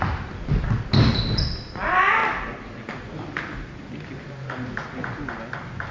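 A table tennis ball bounced over and over, light clicks about four to five a second from a little past the middle, as a player readies to serve. Earlier come a sneaker squeak on the hall floor and a short voice.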